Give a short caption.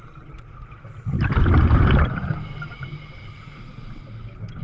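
Scuba regulator exhaling underwater.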